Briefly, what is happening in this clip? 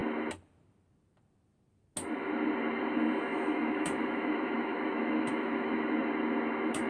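Grundig CBH 2000 CB radio's loudspeaker putting out steady radio static.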